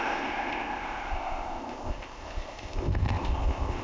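Electric garage door opener running as a wooden garage door opens, a steady motor hum with some light knocks from the moving door. A louder low rumble comes about three seconds in.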